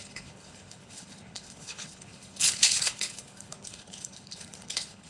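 Dry, papery garlic skins crackling and tearing as the outer layer is peeled off whole garlic heads by hand. Small crisp crackles, with a louder flurry about two and a half seconds in.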